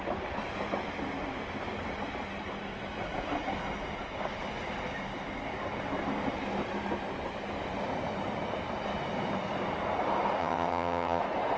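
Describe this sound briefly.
Diesel-hauled intermodal container freight train approaching and passing close by.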